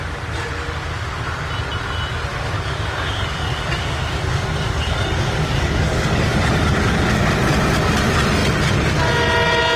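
ALCO WDM-3A diesel locomotive running under power as it approaches and passes close by, its low engine rumble growing steadily louder. Near the end a locomotive horn blows one chord-like blast of about a second and a half, then cuts off.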